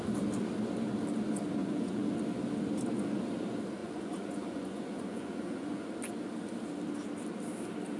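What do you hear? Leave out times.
Automatic car wash heard from inside the car.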